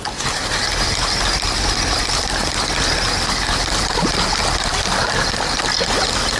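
Feeder fishing reel being wound in, a faint steady whir with many small clicks after a few sharp clicks at the start, as the marker lead is retrieved between depth-sounding casts.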